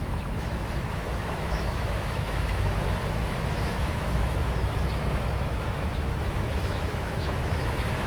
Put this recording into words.
On the coast, The sound of birds, Sound of the waves, High tide time, aircraft, Zoom H2n MS+XY